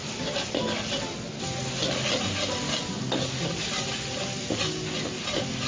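Minced pork frying in hot oil with chili and bean paste in a wok, sizzling steadily while a metal ladle stirs and scrapes it, with a few sharp clinks of the ladle against the wok. This is the pork being browned in the seasoned oil for mapo tofu.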